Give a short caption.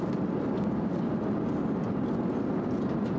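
Jet airliner cabin noise in cruise flight: a loud, steady, deep rushing roar that does not change.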